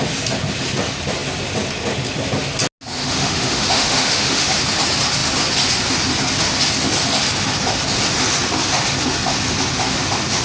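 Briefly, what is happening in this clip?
Passenger train coach heard from inside while running at speed: steady noise of the wheels on the rails.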